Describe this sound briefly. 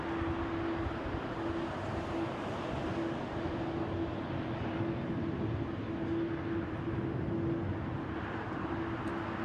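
Jet airliner engines running with a steady rumble.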